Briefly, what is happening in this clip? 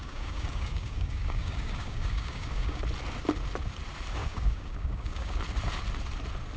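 Mountain bike rolling down a leaf-strewn dirt trail, heard on the rider's action camera: a steady low rumble of tyres and wind on the microphone, with scattered clicks and rattles from the bike.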